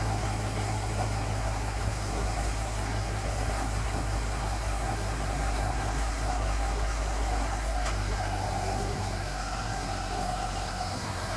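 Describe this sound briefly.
Heavy engine machinery running steadily as a crane holds a slung boat.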